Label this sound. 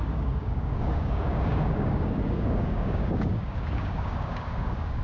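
wind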